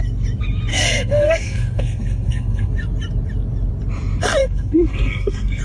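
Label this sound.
gasp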